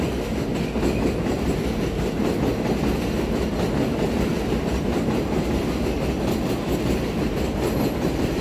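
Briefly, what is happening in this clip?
New York subway train on the elevated 7 line passing overhead on the steel el structure: a steady, loud rail noise with no let-up.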